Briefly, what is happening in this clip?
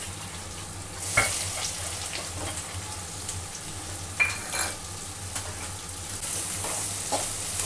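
Chopped onions sizzling as they fry in hot oil in a steel kadai, stirred with a spoon that knocks and scrapes against the pan now and then.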